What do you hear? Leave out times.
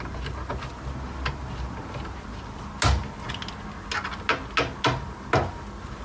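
Screwdriver working the four screws of a CPU heatsink in a small-form-factor desktop's metal case: scattered sharp clicks and metal taps.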